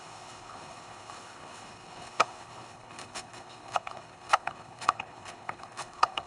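Sharp, short clicks at irregular intervals, one a little over one and a half seconds in and a cluster of about seven in the second half, over faint room hiss.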